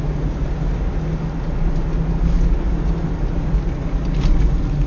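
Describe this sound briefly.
Steady engine and road noise inside a Toyota Rush's cabin as it drives along at speed.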